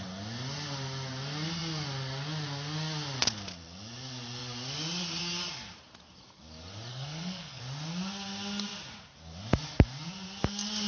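Two-stroke chainsaw cutting into the trunk of a large cottonwood being felled, its engine pitch sagging under load and picking back up again and again. About halfway through it falls to a low idle for about a second, then revs back up. A few sharp clicks sound near the end.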